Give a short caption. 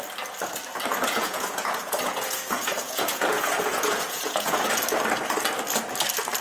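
Crizaf S4600 roller separator running, with small hard plastic moulded pieces clattering densely over its turning rollers and dropping through into the box below.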